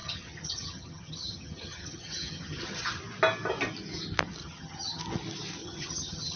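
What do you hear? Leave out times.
Sweet flour-and-semolina cakes frying in hot ghee in a frying pan, a faint crackling sizzle.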